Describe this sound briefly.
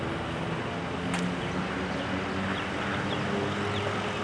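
Urban road traffic.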